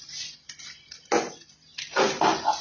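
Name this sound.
spatula and pan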